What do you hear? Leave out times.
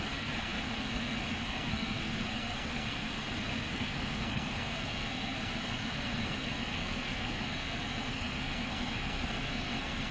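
Cessna O-2A's twin push-pull piston engines running steadily in level flight, with airflow rushing over the wing-mounted camera; an unchanging, even sound throughout.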